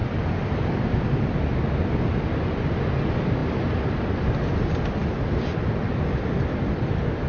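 Steady wind noise buffeting the microphone, with the wash of breaking surf underneath.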